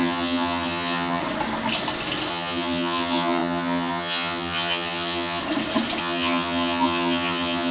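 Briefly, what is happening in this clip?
Bathroom faucet running steadily, its thin stream splashing into the sink basin and into cupped hands. The splash changes briefly a few times as the stream shifts.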